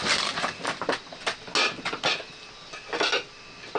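A cooking utensil knocking and scraping against a metal pot while cabbage is stirred, about six sharp clinks spread unevenly, the loudest a little under two seconds in.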